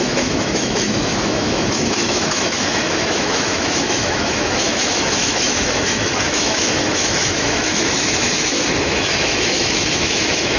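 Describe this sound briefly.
Steady rail noise of a sightseeing train running, heard from an open-sided passenger car: wheels rumbling and clacking over the rail joints.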